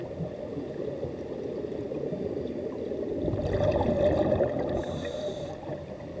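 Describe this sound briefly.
Scuba diver breathing through a regulator, heard underwater.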